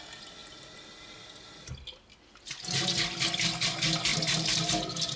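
Tap water running while sprouts are rinsed out: a soft flow that breaks off briefly about two seconds in, then runs louder and fuller with a steady ringing tone in it.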